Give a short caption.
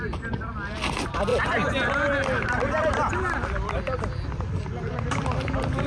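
Several voices of cricket players and onlookers calling and chattering over one another.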